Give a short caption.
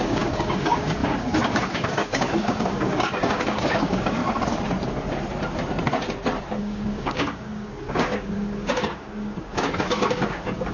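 Komatsu PC110 crawler excavator's diesel engine running steadily, with repeated clanks and clatter from its steel tracks and undercarriage as the machine moves.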